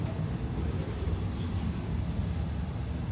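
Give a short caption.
Passenger coach of a diesel-hauled Thai train running along the track: a steady low rumble of wheels and carriage, heard from the open doorway.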